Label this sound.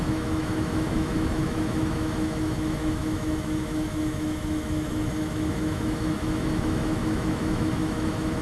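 model airplane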